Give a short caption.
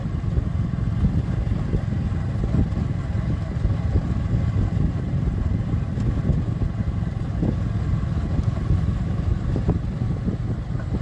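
Motorcycle running while being ridden, a steady rumble of engine and road noise.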